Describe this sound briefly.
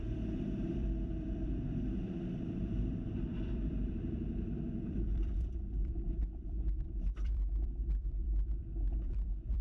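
Ford Fiesta ST's turbocharged four-cylinder engine and road noise heard inside the cabin, with a heavy low rumble.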